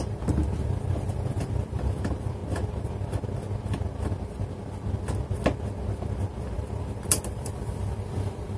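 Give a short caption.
Scattered clicks, taps and knocks of screwdrivers and small screws being handled while a metal bracket is unscrewed inside a point-of-sale computer's case, over a faint steady low hum.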